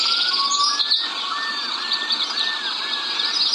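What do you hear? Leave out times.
Birds chirping in a dense, busy chorus.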